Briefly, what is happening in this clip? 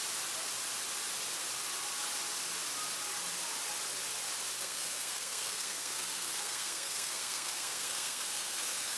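Artificial waterfall: a sheet of water running down a wall of glass panels and splashing into a shallow pool, a steady, even rush.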